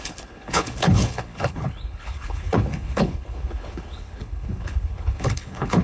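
Wood being split by hand with an axe: sharp knocks in pairs, about every two seconds, the loudest a little over half a second in.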